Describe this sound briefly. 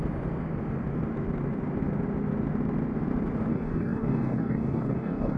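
Motorcycle engine running steadily while riding along a street.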